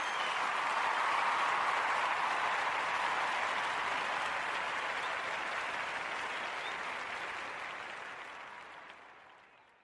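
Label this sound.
applause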